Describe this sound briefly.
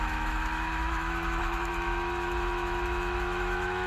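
Racing motorcycle engine at speed, heard from an onboard camera: its note climbs slowly under throttle and falls away on braking.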